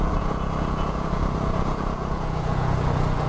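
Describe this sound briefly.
Motorcycle engine running at highway cruising speed, a steady low drone with road noise, its pitch shifting a few times as the throttle changes.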